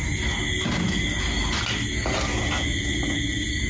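A metal ladle clinks once sharply against steel cookware about two seconds in, with a softer knock about a second in, while curry is ladled from a kadai into a steel bowl. A steady high-pitched background drone sits underneath.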